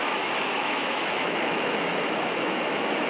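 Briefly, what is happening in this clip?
Steady rushing noise of fire apparatus at work: aerial-ladder master streams spraying water onto the burning building, mixed with the fire engines running their pumps. A thin, steady high whine sits over it.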